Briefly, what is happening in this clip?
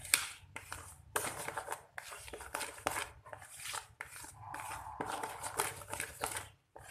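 Spatula stirring powdered cappuccino flavouring into whipped ice-cream batter in a plastic bowl, with irregular scraping and knocking against the bowl's sides.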